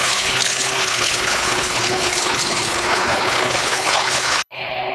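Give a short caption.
Snowmobile engine running steadily under load, its pitch wavering a little.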